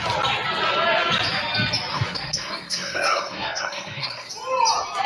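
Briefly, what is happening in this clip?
A basketball being dribbled on a hardwood gym floor, with sneakers squeaking as players run, over crowd voices echoing in a large gym.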